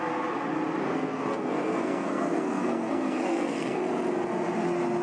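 Several race car engines running at once, a steady loud drone of overlapping engine notes that rise and fall a little.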